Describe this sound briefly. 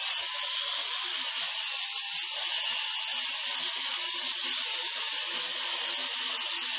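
A large remote-control helicopter's electric motor and spinning rotor blades whirring steadily in flight, giving a high-pitched whine.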